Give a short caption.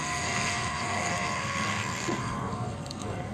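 Baorun P2 battery pet hair trimmer buzzing steadily as it clips a dog's coat.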